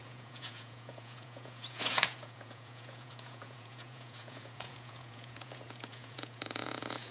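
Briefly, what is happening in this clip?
Small rustles and scratches of a baby capybara's feet moving over a padded play mat and cloth quilt.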